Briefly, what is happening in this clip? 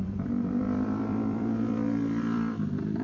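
Yamaha Sniper 135 underbone motorcycle's single-cylinder four-stroke engine revving up and falling back over and over as the bike accelerates and slows through tight turns.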